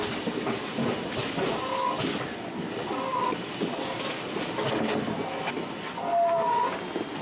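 JR Central 373 series electric train standing at a station: irregular clicks and knocks over a low hum, with several short high chirps scattered through.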